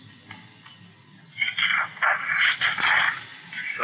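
A loud scraping noise lasting about two seconds, starting a little before halfway through, with a few sharp clicks in it, over a steady low hum from the recording.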